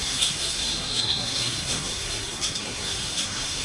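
Steady hum of traffic and street-market background, with a few light clinks of glass soda bottles knocking together in an ice bath as one is pulled out.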